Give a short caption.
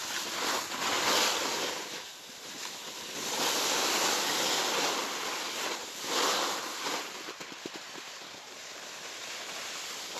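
A snowboard sliding and scraping over packed snow in long, uneven surges, with wind buffeting the phone's microphone.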